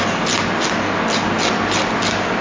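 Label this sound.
nail file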